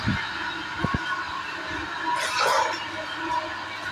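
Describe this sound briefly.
Three-phase induction motor running steadily off a soft starter with no load on its pulley, a steady hum and whine of several tones.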